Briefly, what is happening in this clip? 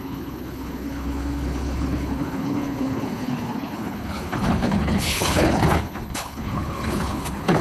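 McNeilus front-loader garbage truck with a Curotto-Can arm collecting carts. The engine revs up and down several times as it drives the hydraulic arm and moves between houses, with repeated sharp air-brake hisses and clanks.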